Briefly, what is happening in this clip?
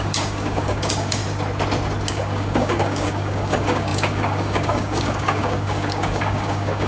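AEG Lavamat Protex front-loading washing machine tumbling a load of jeans in its wash phase: a faint steady motor hum with irregular light clicks and taps from the load turning in the drum.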